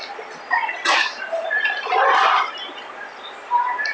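A person drinking from a foam cup: two short sips, a sharp one about a second in and a longer one around two and a half seconds in, over faint room background.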